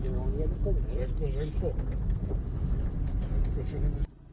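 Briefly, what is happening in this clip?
Low, steady rumble of a car driving on a rough dirt road, heard from inside the cabin.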